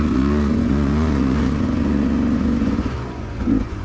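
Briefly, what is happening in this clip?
Beta enduro dirt bike's engine recorded from the rider's onboard camera, its revs rising and falling constantly as it is ridden over rough trail, with clatter from the bike.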